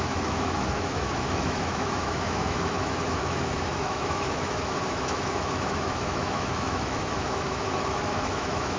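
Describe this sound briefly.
Sand-making plant machinery running steadily, belt conveyors turning with the plant's crushing and washing machines. The noise holds an even level throughout, with several steady hum tones.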